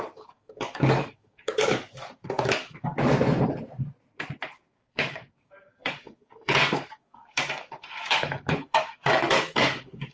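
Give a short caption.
Irregular knocks, scrapes and rustles of a hand working a tight-fitting box out of an Upper Deck The Cup metal tin and handling it, the box stuck in the tin.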